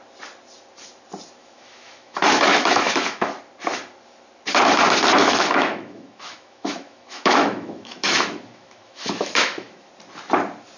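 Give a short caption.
Large sheet of white paper rustling and crinkling as a cat paws and scratches at it, in about two dozen irregular bursts with short pauses between.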